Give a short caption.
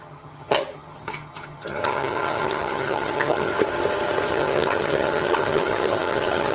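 Two sharp knocks.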